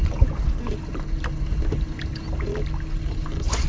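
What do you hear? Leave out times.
Bow-mounted electric trolling motor humming steadily on a bass boat.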